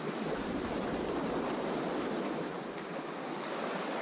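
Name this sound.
waves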